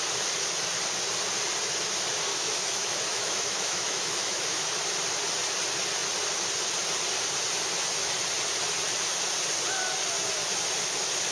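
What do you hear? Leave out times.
Whitewater rapid on the Snake River: a loud, steady rush of churning water that does not change.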